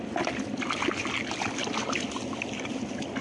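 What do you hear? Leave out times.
Shallow muddy paddy water splashing and sloshing as a person gropes for fish by hand and wades.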